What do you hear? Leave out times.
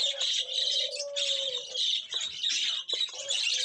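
A flock of budgerigars chattering and squawking continuously, a dense run of quick, high chirps and warbles.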